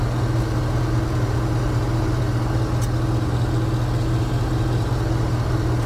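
2007 GMC Yukon's V8 engine idling steadily, heard close up in the open engine bay.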